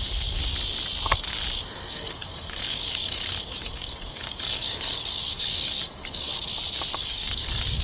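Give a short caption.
Cicadas buzzing: a continuous high-pitched drone that swells and fades a little.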